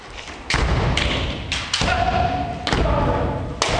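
Kendo exchange: about five sharp cracks and heavy thumps as bamboo shinai strike and the fencers stamp on the wooden floor, with drawn-out kiai shouts between the strikes in a reverberant hall.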